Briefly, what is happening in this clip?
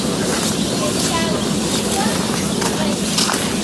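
A steady low drone, even and unbroken throughout.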